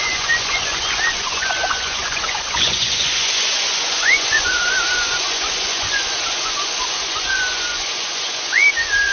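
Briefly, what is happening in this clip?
Birds chirping and whistling over a steady rushing hiss like running water.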